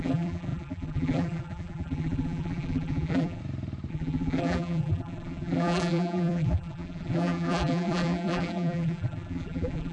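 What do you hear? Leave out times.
KTM Duke 390's single-cylinder engine running with its muffler removed, open pipe, with sharp pops scattered through the idle.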